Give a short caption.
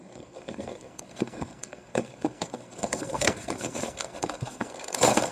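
Cardboard action-figure box and its clear plastic blister tray being handled and opened. A few scattered clicks.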